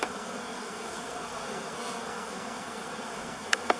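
Honeybees buzzing steadily in a dense hum at a wooden hive entrance, with a few faint clicks about three and a half seconds in.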